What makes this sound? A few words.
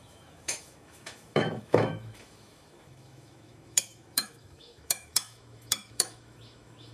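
hammer and angle grinder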